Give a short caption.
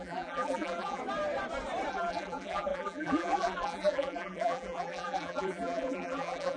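A man and a woman praying aloud at the same time, loud and unbroken, their voices overlapping.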